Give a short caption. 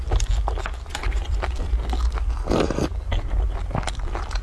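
Close-miked chewing of a soft steamed stuffed bun, full of quick wet mouth clicks and smacks.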